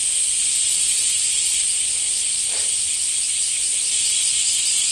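Steady, high-pitched chorus of insects shrilling in the trees, with a faint fast pulsing running through it.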